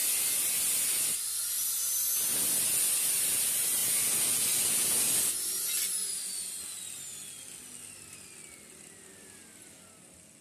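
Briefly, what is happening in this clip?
Handheld angle grinder with a cutting disc spinning up and cutting through steel angle iron.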